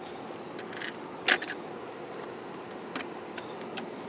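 Steady high-pitched insect buzzing, with one sharp click about one and a half seconds in and a few fainter clicks near the end as a rusted break-open muzzleloader rifle is worked by hand.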